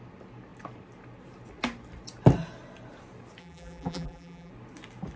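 Close-miked eating of a rice-and-chicken bowl topped with Fritos: a few sharp clicks and crunches, the loudest about two seconds in.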